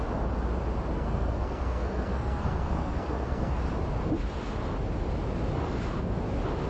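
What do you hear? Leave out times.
Strong freefall wind rushing over a body-mounted action camera's microphone during a tandem skydive, a loud, steady noise.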